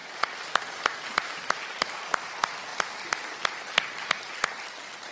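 Congregation applauding, with one close pair of hands clapping sharply about three times a second. The close clapping stops near the end as the applause fades.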